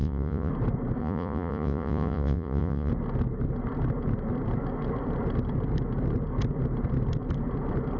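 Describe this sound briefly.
Steady, loud rumble of wind buffeting and tyre-on-road noise picked up by a handlebar-mounted camera on a moving bicycle, with a few light clicks and rattles from the bike and mount.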